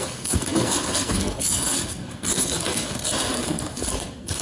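Cardboard gift box being opened by hand: a foam packing insert is handled and the cardboard flaps are folded back, giving irregular rustles, scrapes and taps.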